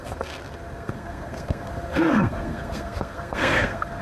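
A man's short breathy vocal sound, falling in pitch, about two seconds in, then a breathy exhale about a second later, over low room tone.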